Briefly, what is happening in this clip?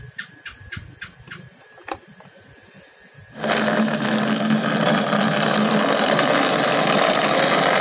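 Plastic toy cars being handled in a cardboard box: scattered clicks and knocks of plastic against plastic and cardboard.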